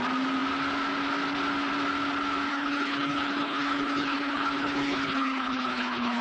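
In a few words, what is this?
wind tunnel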